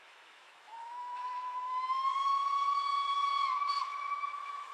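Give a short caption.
Steam locomotive whistle.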